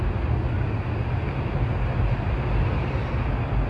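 Steady low background rumble with a fainter even hiss above it, unchanging throughout.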